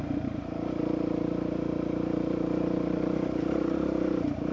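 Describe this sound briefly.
Dirt bike engine running under way along a rough dirt trail, with some rattling.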